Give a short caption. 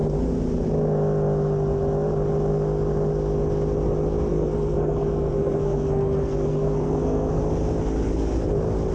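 Aprilia Tuono motorcycle engine running hard at steady high revs, heard from an onboard camera.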